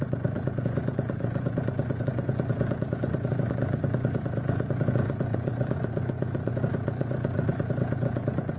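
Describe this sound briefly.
Two-stroke engine of a tuned Yamaha Aerox scooter running steadily on its first run after the build, through an aftermarket performance exhaust.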